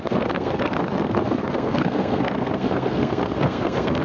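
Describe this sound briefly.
Steady wind noise on the microphone and water rushing along the hull of a small aluminium boat under way, with a faint, even motor hum beneath.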